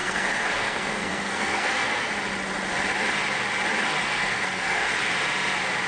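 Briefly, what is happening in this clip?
Datsun fuel-injected inline-six idling fast, at about 1500 rpm.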